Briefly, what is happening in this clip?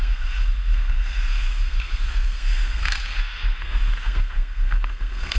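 Ice skates carving and scraping on the rink, with heavy wind rumble on the helmet-mounted camera's microphone, and several sharp clacks of hockey sticks and puck.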